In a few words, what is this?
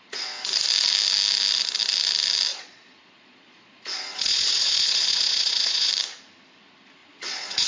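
MIG welder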